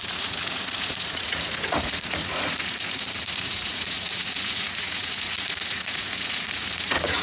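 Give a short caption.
Frozen gyoza frying in a pan with their frozen-in oil and starch, a steady sizzle that slowly dies down as the crisp lattice forms. A few short knocks break in.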